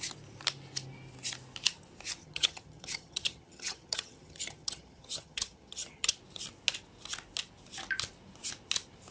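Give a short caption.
Tarot cards being handled.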